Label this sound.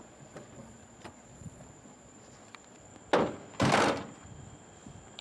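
car door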